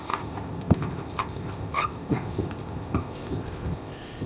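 Dry-erase marker squeaking and scratching on a whiteboard in a run of short, faint strokes as words are written.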